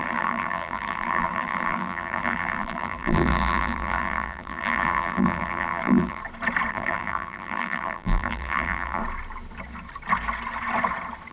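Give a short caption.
Water washing and splashing steadily along the hull of a wooden stand-up paddleboard under way.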